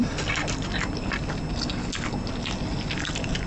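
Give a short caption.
Two people chewing mouthfuls of noodles close to the microphone, with irregular small wet clicks and smacks from their mouths.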